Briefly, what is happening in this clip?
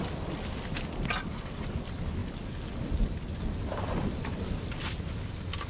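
Rain falling with scattered close drops ticking.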